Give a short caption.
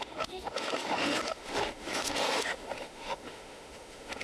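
Plastic toys and toy carts being handled by small children, rattling, scraping and clattering in irregular bursts.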